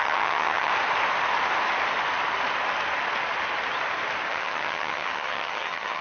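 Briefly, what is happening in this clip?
A crowd applauding, a dense steady clapping that slowly fades out.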